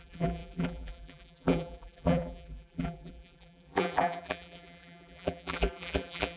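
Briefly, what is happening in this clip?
A deck of oracle cards handled and shuffled by hand: several separate knocks and taps.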